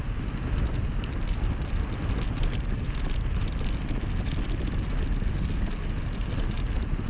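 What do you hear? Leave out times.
Heavy wind noise buffeting the microphone, with tyres crunching and rattling over loose gravel on a fast downhill ride.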